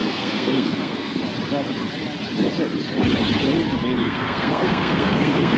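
Space Shuttle main engines igniting on the pad: a deep rumble comes in about three seconds in and holds, under the launch countdown call and voices.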